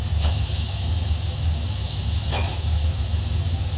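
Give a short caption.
Chicken pieces frying in a pan on a gas hob, a steady sizzling hiss. A few scattered clicks and knocks come from the pan as the food is stirred, over a steady low hum.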